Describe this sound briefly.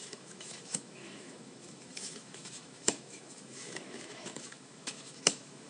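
Pokémon trading cards being laid out one at a time on a table: faint, irregular clicks and slides of card on card, with a few sharper snaps.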